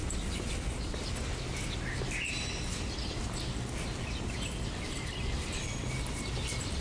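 Street ambience: a low steady rumble, with light footsteps on pavement as faint clicks and a bird chirping about two seconds in.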